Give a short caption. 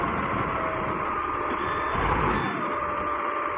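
Hindustan wheel loader's diesel engine running steadily as it works its bucket into a pile of crushed sand, with a whine that slides down and back up in pitch a few times.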